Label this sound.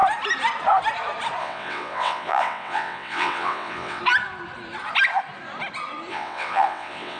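dog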